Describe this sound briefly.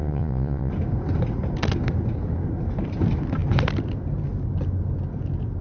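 Car driving along a town street, heard from inside the cabin: a steady low rumble of engine and road noise, with occasional short clicks and knocks.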